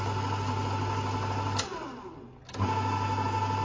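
Emco Emcomat 7 lathe's single-phase motor and spindle running with a steady hum and whine. It is switched off with a click a little under two seconds in and winds down in falling pitch, then is switched on again about a second later and comes straight back up to speed.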